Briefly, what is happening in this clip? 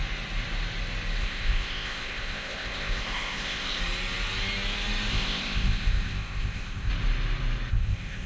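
1992 Polaris Indy Lite 340 snowmobile's two-stroke engine running under way, its pitch rising and falling with the throttle, over a steady rushing hiss.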